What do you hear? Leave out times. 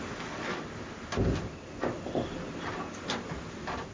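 Blizzard wind heard from inside a house, with window shutters banging irregularly, a dozen or more sharp knocks of varying loudness over the steady hiss of the storm.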